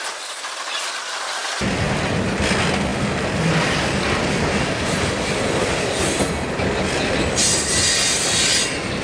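Freight cars rolling past close by, steel wheels rumbling and clacking over the rail. The rumble turns louder and deeper about one and a half seconds in, and a high-pitched wheel squeal comes in near the end.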